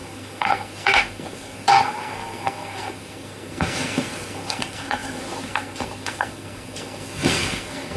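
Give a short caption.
Scattered plastic clicks and knocks as propellers are handled and twisted onto a DJI Phantom 3 Standard drone's motors.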